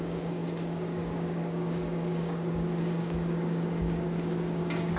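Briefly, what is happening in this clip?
Ceramic knife slicing raw chicken breast on a cutting board: a few soft knocks and light clicks of the blade on the board, over a steady low hum.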